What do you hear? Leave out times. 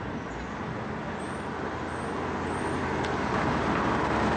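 Mercedes-Benz SLR McLaren Stirling Moss's supercharged V8 accelerating away several times, its pitch climbing in steps through the gears.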